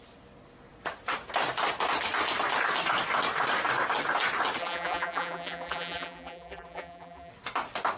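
A small group applauding. A round of clapping starts about half a second in and dies away, then a second round starts near the end.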